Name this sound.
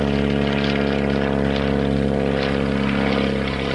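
propeller airplane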